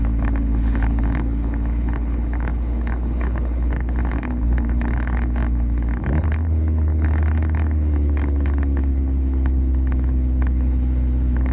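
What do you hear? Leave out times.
Car engine running steadily, heard from inside the cabin while driving on a snow-covered road, with scattered crackling ticks from the tyres on packed snow.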